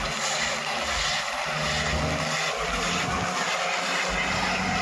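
A vehicle driving, with steady road and engine noise.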